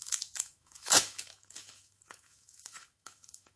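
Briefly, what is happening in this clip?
Thin clear plastic wrapper crinkling and tearing as it is peeled by hand off a soft block of store-bought slime.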